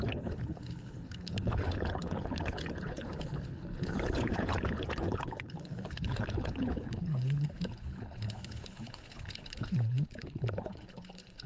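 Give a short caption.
Scuba diver breathing through a regulator underwater.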